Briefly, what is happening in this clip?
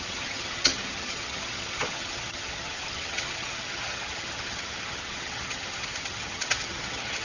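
Julienned radish sizzling in a frying pan in a little water, the radish giving off its own liquid as it softens, stirred with a wooden spatula that knocks against the pan now and then.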